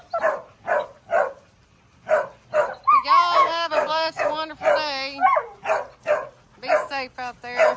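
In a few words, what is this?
dog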